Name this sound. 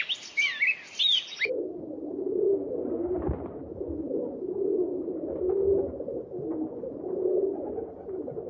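birds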